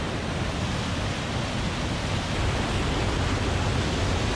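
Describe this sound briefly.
A mountain river rushing and splashing down small waterfalls through a rocky channel.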